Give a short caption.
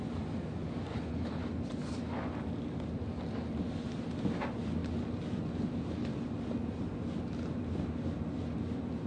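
Steady background hum and hiss, with a few faint short rustles or clicks.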